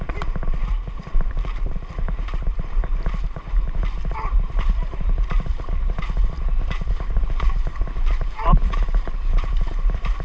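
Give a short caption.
Dragon boat crew paddling hard: blades dig into the water and pull through in a quick, steady rhythm, with water splashing along the hull. Wind buffets the microphone with a heavy rumble.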